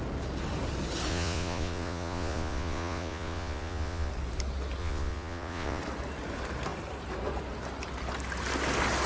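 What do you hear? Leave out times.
Seawater washing against rocks, with wind rumbling on the microphone.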